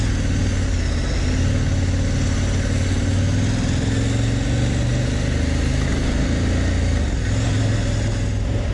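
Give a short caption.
KTM 1190 Adventure's V-twin engine running at low speed, its note rising and falling with small throttle changes.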